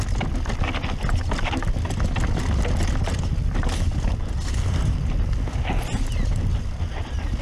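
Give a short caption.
Mountain bike riding down a loose, rocky dirt trail: wind rushing on the microphone and tyres and frame rattling over the ground.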